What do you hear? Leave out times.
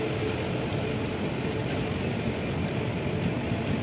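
Steady low rumble and hiss beside a standing passenger train at a station platform.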